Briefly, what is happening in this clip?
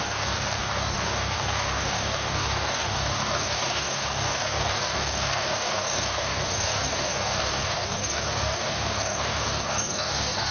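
Fiat 480 tractor's three-cylinder diesel running steadily, driving a tractor-mounted reaper that cuts standing maize and sorghum fodder, with a high-pitched whine over the engine.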